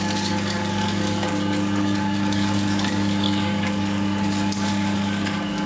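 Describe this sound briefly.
JEEVA mini three-roll sugarcane juice machine running under its 400-watt electric motor, with a steady hum. Light crackling over the hum comes as sugarcane is crushed between the stainless steel rollers.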